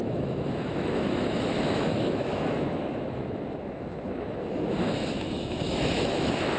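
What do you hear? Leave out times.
Loud rush of wind buffeting the camera microphone of a tandem paraglider in steep banked turns.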